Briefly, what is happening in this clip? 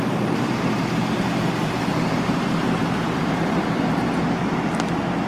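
Steady outdoor background hum and hiss with a constant low drone, like distant road traffic or a running machine.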